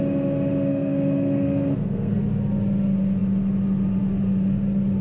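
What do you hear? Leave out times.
Tractor engine running steadily while pulling a field sprayer, heard as a series of short edited clips.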